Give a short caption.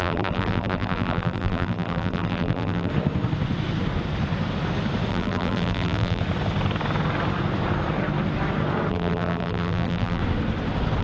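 A CH-47 Chinook tandem-rotor helicopter flying and hovering low, its rotors and turbine engines running steadily throughout.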